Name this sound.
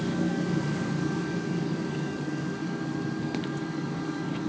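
otter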